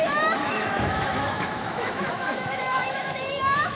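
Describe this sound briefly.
Voices in a sports hall during a pause between points of a soft tennis match: players and spectators calling and chattering, mixed with short high squeaks.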